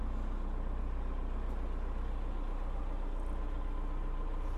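Wheel loader's diesel engine running steadily.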